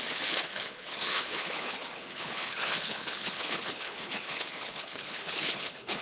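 Tissue paper rustling and crinkling as a small bell ornament is unwrapped by hand, with a few faint high metallic tinkles.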